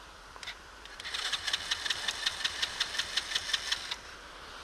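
Small ATV engine turned over by its electric starter for about three seconds, chugging about five or six times a second without catching, after a single click. The engine stalled and won't start after being swamped by a wave.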